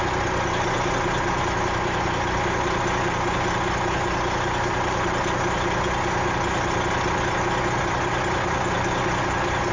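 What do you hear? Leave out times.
Detroit Diesel 12.7-litre Series 60 engine of a Freightliner Classic XL semi truck idling at a steady speed.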